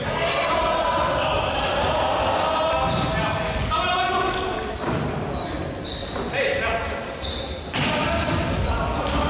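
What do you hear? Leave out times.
Basketball game in a large gym: the ball bouncing on the hardwood court and players' voices calling out, echoing in the hall.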